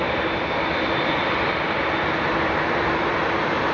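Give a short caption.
Boeing 787-8 Dreamliner's twin turbofan engines running at taxi power as the airliner turns onto the runway.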